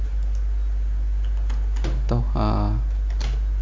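A handful of scattered, sharp computer mouse and keyboard clicks over a steady low electrical hum.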